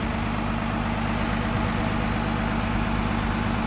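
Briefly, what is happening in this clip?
Engine of a tracked cable-winch rig running steadily at a constant speed, loud and close.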